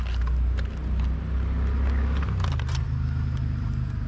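A nearby engine running with a low, steady rumble that shifts up slightly in pitch about halfway through. Over it come a few light clicks and taps of the plastic line set cover being handled.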